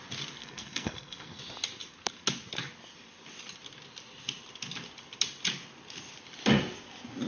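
Scattered light plastic clicks and taps as a Rubik's cube is handled and pushed onto the Lego robot's motor shafts, with one louder knock near the end.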